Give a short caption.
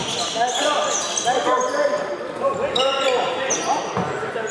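Basketball being dribbled on a hardwood gym floor, with repeated sharp bounces, amid short pitched squeaks of sneakers and players' and spectators' voices, all echoing in a large gymnasium.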